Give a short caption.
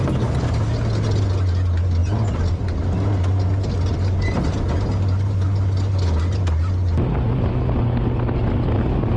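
An off-road race vehicle's engine running hard, its revs rising and falling in steps as it drives the course.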